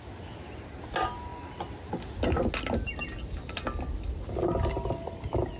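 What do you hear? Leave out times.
Raw chicken drumsticks tipped from a metal colander into an enamel basin.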